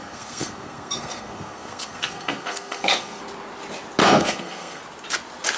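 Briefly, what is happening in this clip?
Heavy wooden blocks being lifted and set down on the van's wooden floor: a few sharp knocks and clicks.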